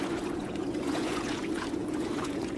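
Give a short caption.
A steady low drone with a fainter tone above it that slowly wavers up and down, over a light wash of water noise.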